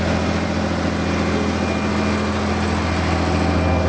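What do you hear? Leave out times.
TFC class 614 (VT614) diesel multiple unit pulling away.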